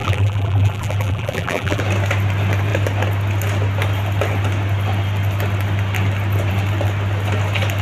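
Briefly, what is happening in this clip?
Budgerigars pecking and nibbling at fresh greens, a continuous patter of small clicks and rustles.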